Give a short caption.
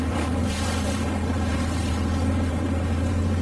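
Engine of a small motorboat running steadily under way.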